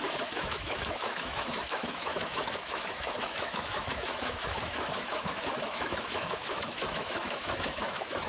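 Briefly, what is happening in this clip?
A dog paddling its front legs fast in a plastic tub of water, a steady, rapid splashing and slapping of water.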